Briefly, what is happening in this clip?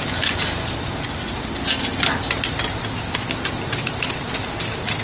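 Irregular small metallic clicks and taps of a screwdriver and loose hardware while the furnace blower motor's mounting is being loosened, coming in bunches with short pauses between.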